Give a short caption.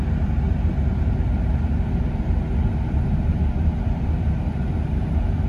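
Double-decker bus engine idling while the bus stands at a stop, a steady low rumble with a hum heard from the upper deck.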